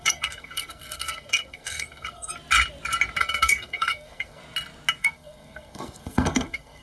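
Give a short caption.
Irregular clinks and taps against a glass bottle, each leaving a short ringing tone, as plastic model parts are worked and fitted together inside it. The taps come in bursts with short pauses between them.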